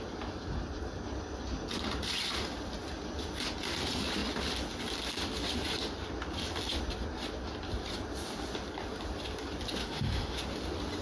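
Kittens scuffling at play: irregular scratchy scrabbles and rustles of paws and claws skidding on a marble floor, with a soft thump about nine and a half seconds in.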